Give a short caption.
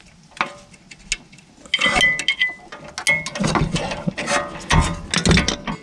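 Ratchet wrench clicking and metal tools clinking while the bolts of a car's rear brake caliper are undone. The clicks come in irregular bursts with short pauses, and a metal part rings briefly a couple of times.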